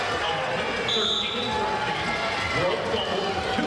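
Referee's whistle, one short steady blast about a second in, restarting the bout, over the chatter and calls of an arena crowd.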